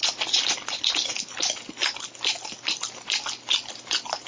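Close-miked chewing of chewy rice-cake tteokbokki, a steady run of wet mouth smacks about three a second.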